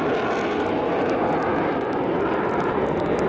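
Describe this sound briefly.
F-4 Phantom II jet fighters flying over in formation.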